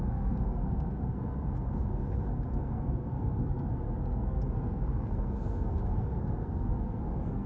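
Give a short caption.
Car driving along a city street, heard from inside the cabin: a steady low engine hum and road rumble.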